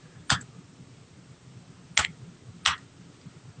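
Three separate keystrokes on a computer keyboard, each a short sharp click, spaced irregularly about half a second in and twice more in the second half.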